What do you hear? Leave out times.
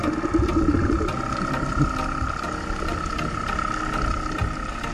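Muffled underwater noise picked up by a camera in its waterproof housing: a low rumble with scattered knocks, and a steady high whine held throughout.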